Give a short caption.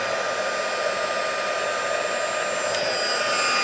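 Embossing heat gun blowing steadily.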